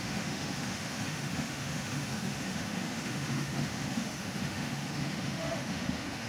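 Hot oil sizzling steadily on freshly deep-fried potato fries as they are tipped from the pan into a wire strainer, over a steady low hum. The high hiss drops away near the end.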